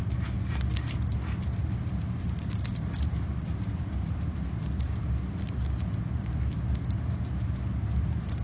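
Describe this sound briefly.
A pet rat nibbling a crisp lettuce leaf.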